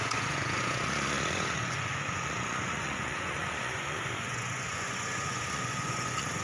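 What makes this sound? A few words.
road traffic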